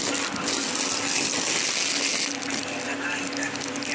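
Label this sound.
plastic rustling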